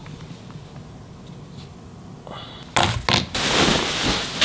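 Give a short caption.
Two sharp clicks.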